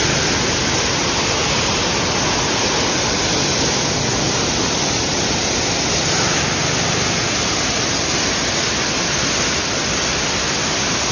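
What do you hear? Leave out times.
Floodwater pouring through the open gates of a river barrage and churning below it, a loud steady rushing noise from a river in high flood.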